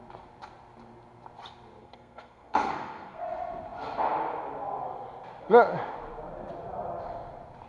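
A loud thump about two and a half seconds in, echoing through a large hall and trailing off over a couple of seconds; otherwise faint clicks, with a single spoken word near the end.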